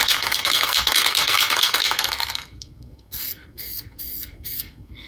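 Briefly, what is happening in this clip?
Aerosol spray paint can shaken hard.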